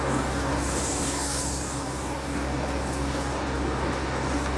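Fire engine's diesel engine running steadily, a low drone with a few constant tones over it, with a brief hiss about a second in.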